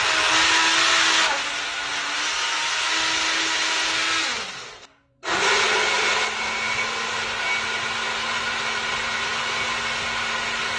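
High-speed blender running loudly, blending cooked pumpkin with milk into soup. It runs for about five seconds and winds down, stops briefly, then starts again for a second steady run of about seven seconds.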